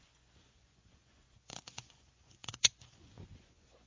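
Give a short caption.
Small thread snips cutting cotton fabric around a printed pattern piece: runs of quick, crisp snips with short pauses between them.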